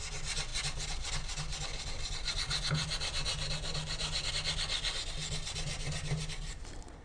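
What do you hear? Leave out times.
Rust eraser scrubbed quickly back and forth over a steel knife blade to lift rust and discoloration, in fast even strokes.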